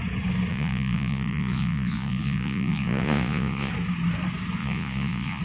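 Diesel engine of a SANY rough-terrain crane running steadily with a low hum as the crane drives over rough dirt ground.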